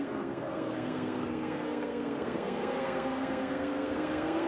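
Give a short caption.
Racing superbike engines on the circuit, several overlapping, their pitch rising and falling as the bikes accelerate and back off.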